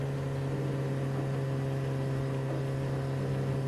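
Scooter engine running at a steady speed while riding, a constant drone that holds one pitch without revving up or down.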